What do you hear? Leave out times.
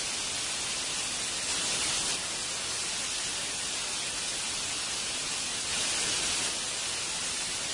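Steady, even hiss across the whole range, stronger in the upper range.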